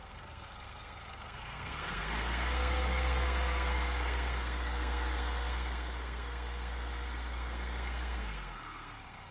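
A car driving. Its engine runs low, then picks up about two seconds in as the car accelerates. It holds steady at speed with a strong deep hum, then eases off near the end and fades out.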